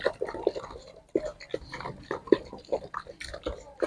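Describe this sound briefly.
Several puppies and a dog eating rice together out of one bowl: dense, irregular chewing and smacking, with a few louder sharp knocks.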